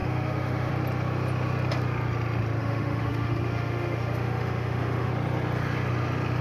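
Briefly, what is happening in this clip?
Motorcycle engine running steadily at a slow, even cruising speed.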